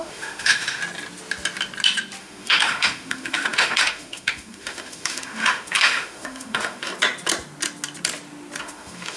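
Large plastic toy building bricks clicking and knocking together and against a tabletop as a child snaps them onto a toy car, in irregular sharp clicks.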